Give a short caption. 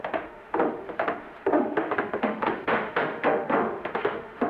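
Two dancers' tap shoes tapping out steps on a wooden staircase.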